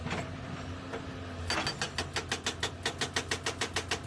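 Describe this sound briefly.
Komatsu PC200 excavator's hydraulic breaker hammering rock, over the excavator's running diesel engine.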